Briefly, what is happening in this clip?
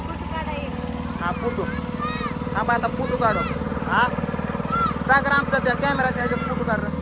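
A boat engine running steadily with a low drone, with people talking over it.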